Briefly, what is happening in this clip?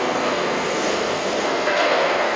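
Bombardier R62A subway train pulling into the station, its cars rumbling along the rails with steel wheels squealing.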